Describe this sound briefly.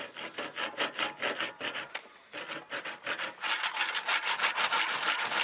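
Restored 1979 crosscut hand saw cutting through a clamped wooden plank in quick, even rasping strokes.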